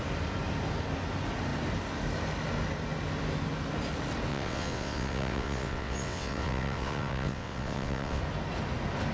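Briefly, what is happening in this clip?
Union Pacific double-stack intermodal freight cars rolling past: a steady loud rumble and rattle of steel wheels on rail.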